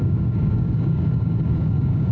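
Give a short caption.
Boeing 777-200 airliner's engines at takeoff power during the initial climb, heard inside the cabin: a steady deep rumble with a thin, steady high whine above it.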